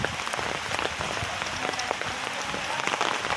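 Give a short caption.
Rain falling on a wet paved street, an even hissing patter.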